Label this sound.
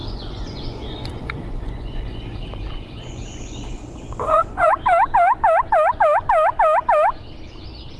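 wild turkey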